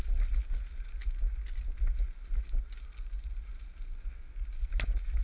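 Bicycle rolling along a rough dirt towpath, heard through a bike-mounted GoPro: a low, uneven rumble of tyres and wind on the microphone, with small rattles and clicks. One sharp knock comes near the end, a bump jolting the bike and camera.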